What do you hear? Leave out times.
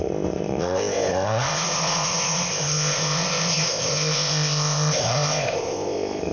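A two-stroke chainsaw cuts through longan wood.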